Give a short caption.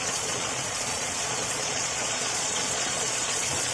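Pork chops sizzling in hot cooking oil in a frying pan.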